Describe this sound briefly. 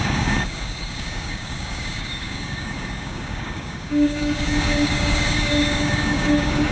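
Jet fighter noise.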